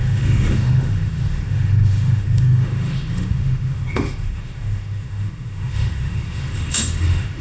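A steady low rumble with two sharp clicks, about four and seven seconds in: a metal ladle knocking against the karahi and serving dish while scooping milky vermicelli.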